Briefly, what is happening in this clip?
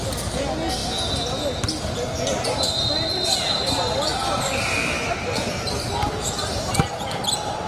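Live sound of a youth basketball game in a gym: a basketball dribbled on a hardwood court, with the voices of players and spectators echoing in the hall.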